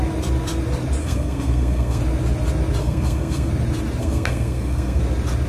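Felt-tip marker scratching across fabric pocket lining in a series of short signature strokes, with one small click about four seconds in, over a faint low hum.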